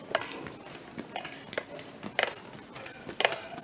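Irregular light clinks and knocks, about one every half second, over a rustling hiss close to a handheld phone's microphone as it is carried along.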